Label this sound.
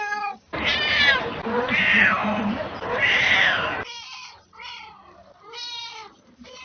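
cat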